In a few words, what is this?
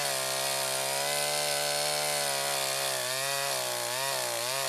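chainsaw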